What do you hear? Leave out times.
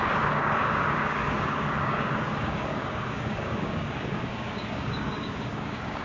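Cessna 337A Super Skymaster's two piston engines and propellers, front and rear in push-pull, droning steadily on approach.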